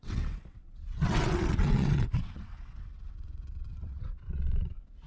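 Recorded lion roaring: a short roar, then a longer, louder one about half a second in, trailing off into a few weaker calls.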